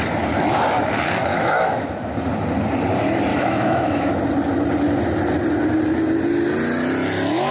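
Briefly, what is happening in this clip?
Winged sprint car engines racing, loud and continuous, several cars at once. Their pitch rises and falls again and again as the cars pass and accelerate out of the turns.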